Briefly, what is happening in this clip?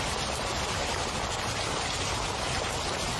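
Heavy rain splashing into standing water close by: a steady, dense patter of countless drop impacts that holds even throughout.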